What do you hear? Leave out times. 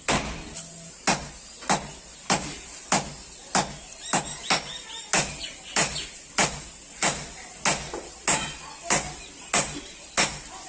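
Hammers striking a billhook blank on an anvil during hand forging.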